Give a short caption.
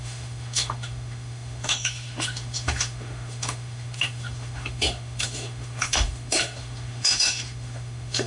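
Forks clinking and scraping against ceramic dinner plates.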